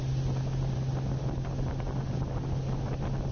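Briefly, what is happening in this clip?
Boat motor running steadily as the boat travels along the bayou.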